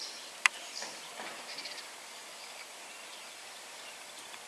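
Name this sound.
bird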